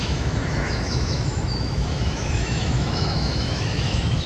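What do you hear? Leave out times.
Wild birds chirping and singing in short high phrases over a low, steady rumble of outdoor background noise.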